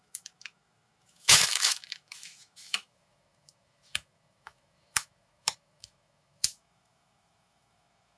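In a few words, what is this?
plastic bag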